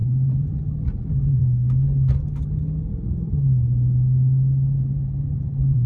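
Dodge SRT 392's 6.4-litre HEMI V8 heard from inside the cabin while driving. The engine note climbs about a second in, drops back about three and a half seconds in and then holds steady, with a few light clicks in the first half.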